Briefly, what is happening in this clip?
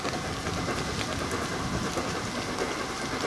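Approaching steam train heard before it comes into view.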